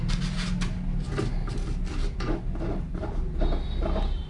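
Miter saw's screw hold-down clamp being turned down by hand onto a block of styrofoam: irregular rubbing and scraping with a thin squeak near the end, over a steady low hum.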